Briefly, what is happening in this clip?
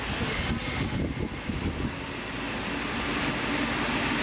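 Steady, loud background hubbub of a busy train station concourse: a low rumble with indistinct voices mixed in.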